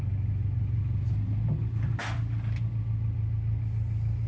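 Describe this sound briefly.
Tractor engine running steadily while the backhoe bucket presses down on a plastic bag of cans, crushing them with several bursts of crunching and crackling.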